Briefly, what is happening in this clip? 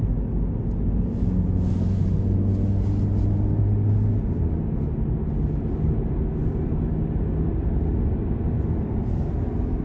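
Stage 2 tuned Audi A3's engine running with a low, steady rumble as the car drives.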